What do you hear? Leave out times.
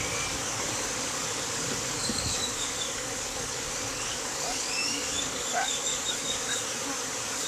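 Steady buzzing of many honeybees flying around a hive opened for inspection, the colony stirred up into the air.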